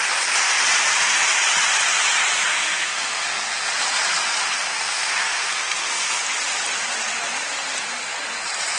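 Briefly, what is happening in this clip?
Steady wash of surf and water on a shoreline, swelling louder a few times as waves come in.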